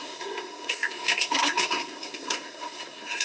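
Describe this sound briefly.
Metal cooking pots, dishes and spoons clinking and scraping at irregular intervals, with a few sharper clanks.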